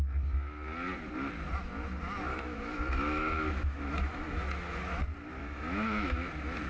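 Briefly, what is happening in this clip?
Supermini-class motocross bike engine revving hard and dropping back over and over as it accelerates and shifts through the gears, with heavy wind rumble on the microphone.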